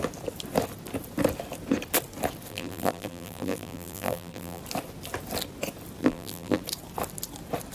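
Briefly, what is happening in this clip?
Close-miked biting and chewing of lumps of chalk: sharp crunchy snaps and gritty crackling as pieces are bitten off and ground between the teeth.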